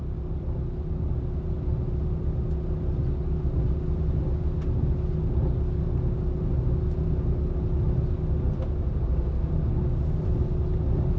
Soundscapes > Urban
Soundscape from inside an express bus in Manhattan Recorded on my iPhone